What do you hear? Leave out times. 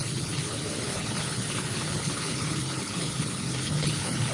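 Native chicken frying in a wok and pot on a gas stove.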